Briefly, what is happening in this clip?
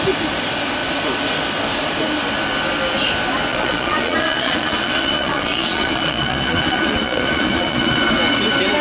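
Electric multiple-unit (EMU) suburban train rolling slowly past: a steady rumble of wheels on the rails that grows slightly louder.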